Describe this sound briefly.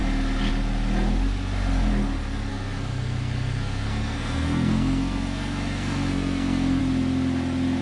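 A MINI's engine starting.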